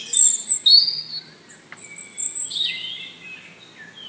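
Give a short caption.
Songbirds chirping and singing in repeated bursts of high calls and trills, with short lulls between. Several calls are quick sweeps falling in pitch.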